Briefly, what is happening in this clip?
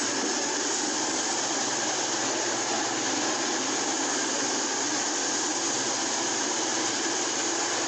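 Steady noise of an East Midlands Railway Class 222 Meridian diesel-electric unit standing at the platform with its underfloor engines idling.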